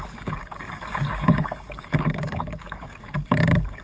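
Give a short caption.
Kayak paddling.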